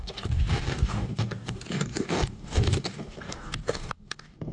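Footsteps scuffing and crunching on a steep dirt slope as a person clambers over loose ground, with irregular knocks and scrapes and a couple of sharp clicks near the end.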